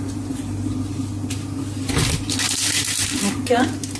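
Baking paper crinkling and rustling as it is handled and rolled around the meat, starting about two seconds in and lasting a little over a second, over a steady low hum.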